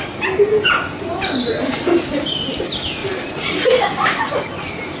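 Small birds chirping, many short high notes that fall in pitch and repeat throughout. A sharp click comes right at the start.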